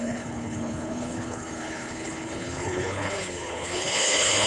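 Motor and propeller of a radio-controlled aerobatic model airplane in flight, its pitch sliding down and back up, getting louder near the end.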